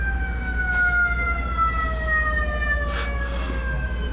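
A high, siren-like tone with overtones, sliding slowly and steadily down in pitch, with a few faint clicks near the end.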